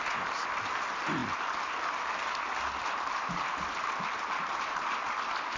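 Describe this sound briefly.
Audience applauding in a long, even round of clapping that holds steady throughout.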